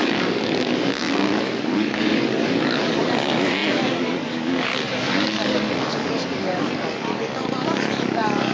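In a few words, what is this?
motorcycle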